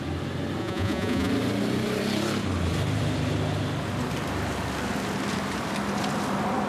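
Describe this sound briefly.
Motor vehicles passing close on the race route, an escort motorcycle among them.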